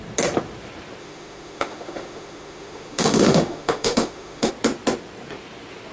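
Sharp clicks and knocks from an analogue multimeter and hand tools being handled on a wooden workbench. There is a single knock about half a second in, a short clatter around the middle, then a quick run of separate clicks.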